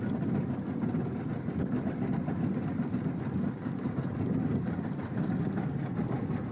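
Steady low rumble aboard a small fishing boat on choppy water, with a few faint knocks.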